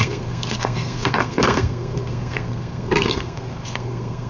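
Hands handling trading cards in rigid plastic toploaders and a paper wrapper: scattered light clicks and rustles of plastic and paper, busiest in the first two seconds and again about three seconds in.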